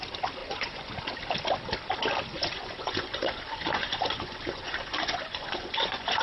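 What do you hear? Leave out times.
Thin streams of water from a garden rock grotto waterfall trickling and splashing into a shallow pond.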